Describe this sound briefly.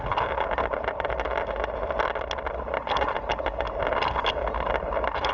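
Oxelo 7 kick scooter's wheels rolling over stone paving tiles, a steady rumble with frequent clacks at the tile joints, picked up by a camera mounted low on the scooter.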